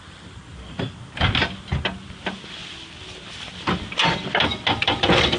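A dozen or so sharp, irregular knocks and creaks, a few sparse ones at first and a louder, quicker cluster in the last two seconds.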